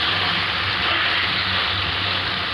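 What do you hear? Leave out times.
Thick chicken masala sizzling steadily in a stainless steel kadai while a spatula stirs and scrapes it, with a sharp knock of the spatula against the pan now and then.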